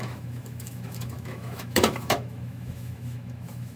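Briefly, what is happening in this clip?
Irregular metallic clicks and knocks of hands handling a steel desktop computer case and its power supply unit, with a brief scraping slide in between, over a steady low hum.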